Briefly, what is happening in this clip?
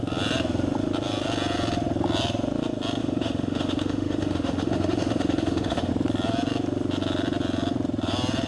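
Small single-cylinder four-stroke engine of a Romet CRS 125 enduro bike running hard off-road, its revs rising and falling with the throttle, dropping briefly a few times. Knocks and rattles from the bike jolting over rough ground.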